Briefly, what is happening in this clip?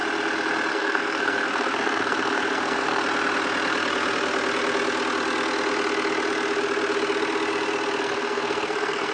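Homemade 4x4 tractor's engine idling steadily.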